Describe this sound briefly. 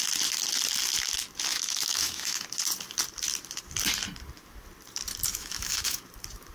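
Clear plastic packaging and bubble wrap crinkling as they are handled and pulled open.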